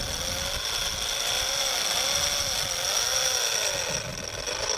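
Large conventional fishing reel's drag screaming as line strips off the spinning spool under a shark's run: a steady, high-pitched mechanical whine.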